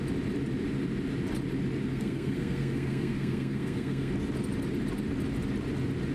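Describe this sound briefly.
Steady low drone inside the cabin of a Boeing 787-8 taxiing on the ground at taxi power.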